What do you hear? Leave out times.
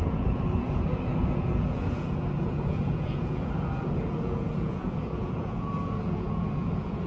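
Siemens Inspiro metro train running along the track, heard from inside at the front: a steady low rumble of wheels on rail.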